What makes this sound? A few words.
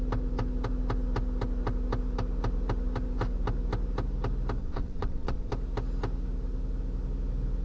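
door actuator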